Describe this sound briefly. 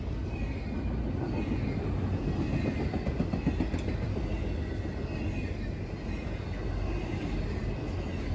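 Freight cars of an intermodal train, refrigerated boxcars and double-stack container well cars, passing close at speed: a steady, loud rumble and rattle of steel wheels on the rails.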